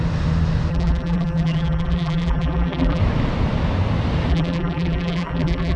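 Steady wash of surf and wind at the shore, with a steady low hum underneath. A brief high wavering chirp comes about two seconds in.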